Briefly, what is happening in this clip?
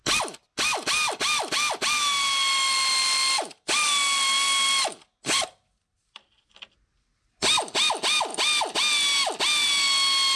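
Pneumatic ratchet run in short bursts on the bolts of a new water pump on a three-cylinder IH 533 tractor engine, its motor whine dropping in pitch as each bolt pulls tight.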